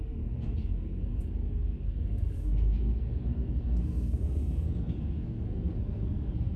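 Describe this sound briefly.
Car driving, heard from inside the cabin: a steady low rumble of engine and tyres on a wet road.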